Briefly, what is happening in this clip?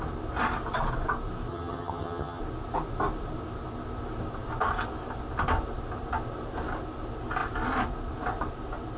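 Irregular metal clunks and clattering from hands-on work on a Tormach mill's Y axis during a ball screw replacement, over a steady hum.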